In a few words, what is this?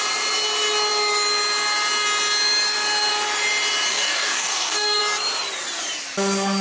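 power tool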